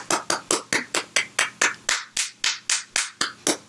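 One person clapping their hands: a steady run of quick, sharp claps, about four a second.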